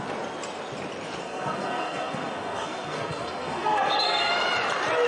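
A handball bouncing on an indoor court under a steady arena crowd murmur. High squeaks come in about four seconds in, and the crowd noise rises toward the end.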